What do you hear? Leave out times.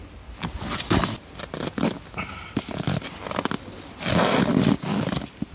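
A dog screaming in several separate bursts of high, voice-like yelping and whining, with a few sharp clicks and knocks in between from a grease gun being worked on a tractor loader's zerk fitting.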